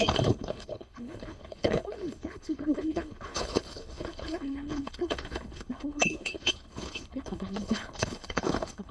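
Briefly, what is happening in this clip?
Goods in a dumpster being rummaged through by hand: cardboard boxes and plastic packaging rustling, sliding and knocking together in a continual run of short clatters, with a voice talking at times.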